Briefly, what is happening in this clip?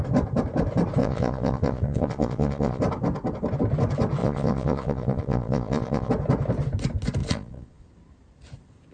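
A coin scraping the coating off paper Banco scratch cards in rapid back-and-forth strokes. The scraping comes in several spells broken by short pauses.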